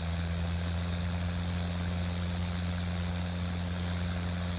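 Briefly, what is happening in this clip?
Gnome Monosoupape nine-cylinder rotary engine of a Fokker E.III reproduction, started by swinging the propeller.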